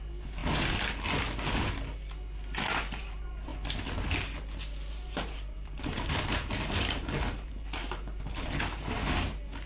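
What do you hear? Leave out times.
Plastic grocery packets crinkling and rustling as they are handled and set down, with a few sharp knocks of packets and small cardboard boxes among them.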